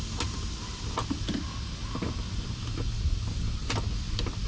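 A wrench tightening the bolt of a hardtop latch, heard as about seven sharp, irregularly spaced clicks and taps over a steady low rumble.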